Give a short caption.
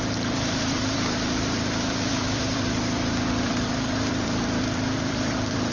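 Takoyaki batter sizzling on a hot takoyaki grill plate as it is poured on, over a steady mechanical hum. The sizzle grows louder as more of the plate is covered.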